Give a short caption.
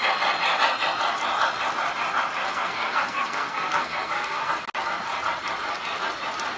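Lionel Standard Gauge tinplate toy trains running on three-rail track: a steady rapid metallic rattle and whir of wheels and motors.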